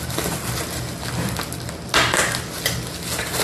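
Bubble wrap crinkling as a hand handles a wrapped wooden plate, with two sharp clicks close together about two seconds in.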